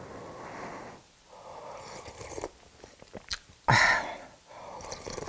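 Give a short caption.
A man slurping hot winter melon soup from a spoon in repeated breathy sips.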